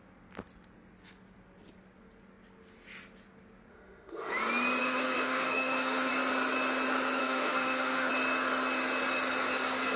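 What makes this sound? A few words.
leaf blower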